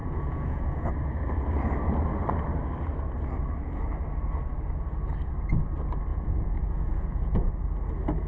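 Ram van's engine idling steadily, heard from inside the van, with a few light knocks in the second half.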